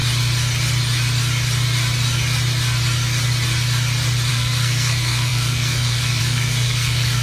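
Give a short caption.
US Roaster Corp 3-kilo drum coffee roaster running mid-roast, with its drum motor and exhaust fan on: a steady low hum under an even rushing hiss.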